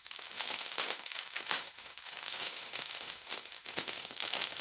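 Plastic film on a diamond painting canvas crinkling as the canvas is handled and spread flat, a continuous run of sharp crackles.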